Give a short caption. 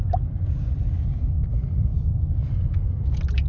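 A bass boat's livewell hatch being lifted open.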